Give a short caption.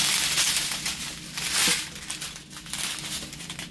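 Strip of sealed plastic diamond-drill bags crinkling as it is handled and unfolded.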